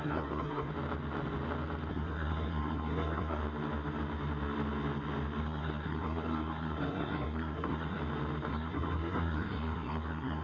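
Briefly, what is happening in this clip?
DJI Flamewheel 450 quadcopter's brushless motors and propellers running steadily, heard loud and close from the camera on its frame.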